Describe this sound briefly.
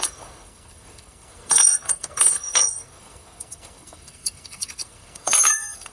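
Small steel parts of a chainsaw's chain brake assembly clicking and clinking as they are handled and fitted, with a few sharp clinks that ring briefly, in three short groups.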